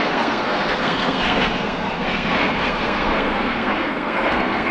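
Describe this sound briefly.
A-10 Thunderbolt II's twin General Electric TF34 turbofans.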